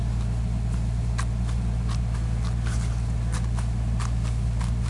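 Short, faint clicks and wet squishes come at irregular moments, a few a second, as a hand presses and turns wet rayon seam-binding ribbon in a pool of dye. Under them runs a steady low electrical hum.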